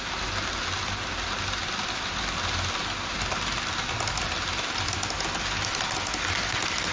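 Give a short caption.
HO-scale model E5 series Shinkansen running on model track.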